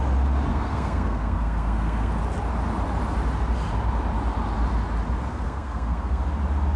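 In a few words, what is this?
road traffic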